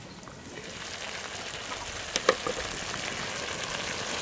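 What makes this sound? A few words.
sizzling food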